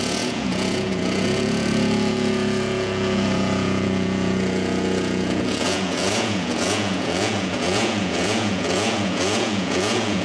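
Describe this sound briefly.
A freshly restored motorcycle engine fired up for the first time.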